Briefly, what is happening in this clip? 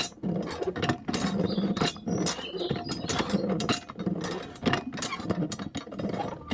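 Miniature hand pump worked by its lever in a steady run of sharp mechanical clicks and rattles, with water trickling from the spout into a small tank.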